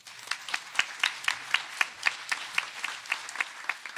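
Audience applauding, with one person clapping close to the microphone at a steady four or so claps a second over the crowd's clapping; the applause thins out near the end.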